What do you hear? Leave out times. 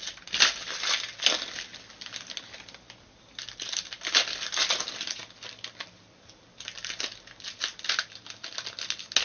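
Foil trading-card packs crinkling and tearing as they are ripped open by hand, in a string of irregular bursts.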